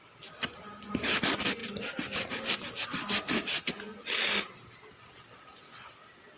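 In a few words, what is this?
eraser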